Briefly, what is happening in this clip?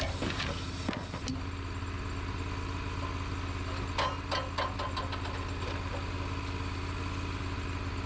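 Wood-Mizer LT15 portable band sawmill's engine running steadily at idle, with a few sharp knocks from the log being turned with a cant hook.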